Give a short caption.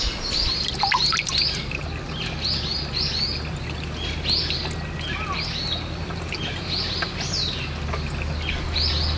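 Small birds singing in quick, repeated chirping phrases over a faint trickle of water from a small spring.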